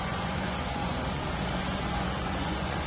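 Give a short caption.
Kubota M8540 tractor's diesel engine running under working load while it pushes and levels soil, its pitch rising and falling a little.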